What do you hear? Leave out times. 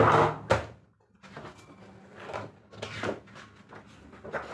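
Large spiral-bound sketchbook being handled.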